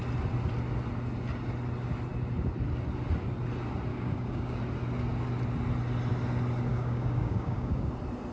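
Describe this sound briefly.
Liebherr R 976 crawler excavator working, its big diesel engine running with a steady deep hum.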